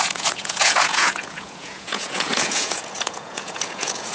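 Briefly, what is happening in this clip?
Crinkly rustling and scraping of a small plastic toy figure being moved by hand over artificial turf and pebbled ground, in several short bursts with a few sharp clicks.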